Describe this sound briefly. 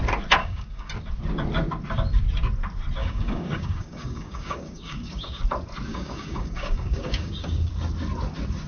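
Intermittent clicks, knocks and scrapes of hand work on a tractor headlamp. A new lamp unit is being seated in the front grille, and its plastic beam adjusters are turned with a screwdriver and by hand, with a few sharper knocks along the way.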